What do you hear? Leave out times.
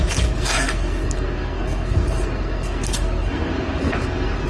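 Chef's knife cutting through a whole onion on a wooden cutting board: crisp crunches and crackles of the papery skin and layers, with the blade knocking on the board.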